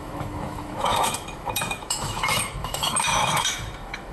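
A metal spoon clinking and scraping against a measuring cup as flour is spooned in and levelled off: a few bunches of short clinks and scrapes, from about a second in to about three and a half seconds in.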